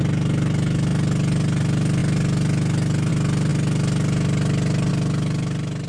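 Engine of a small outrigger boat (bangka) running steadily at close range with a fast, even pulse, fading out near the end.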